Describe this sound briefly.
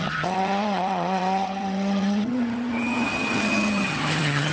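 Small rally hatchbacks, a Citroën Saxo among them, driven flat out on a stage in several short cuts. The engines rev high, with the pitch falling and climbing again through gear changes and braking for bends, over tyre and gravel noise.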